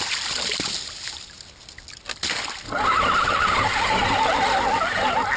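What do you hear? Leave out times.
Water splashing and sloshing as a radio-controlled crawler truck wades up a shallow creek, with a few light knocks.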